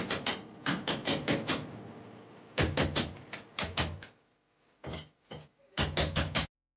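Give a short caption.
Hammer driving a chisel into a brick wall to cut a groove for electrical conduit.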